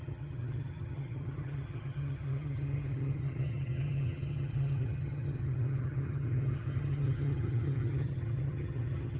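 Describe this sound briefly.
Double-stack container cars of a freight train rolling past: a steady rumble of steel wheels on the rails.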